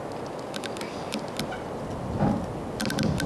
Lithuania, Utena, creaking tree
its always fascinatint to listen to creaking trees
9 March 2011